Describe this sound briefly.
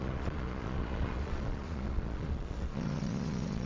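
Motorcycle engine running under way, heard with heavy wind noise on the camera microphone.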